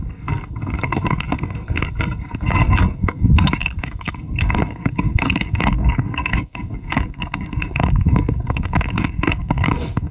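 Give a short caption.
Footsteps crunching and scraping on loose stones and rock as a hiker scrambles down a steep rocky slope, in an irregular, almost unbroken run of crunches over a low rumble.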